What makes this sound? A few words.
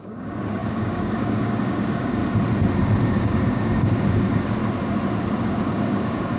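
blower fan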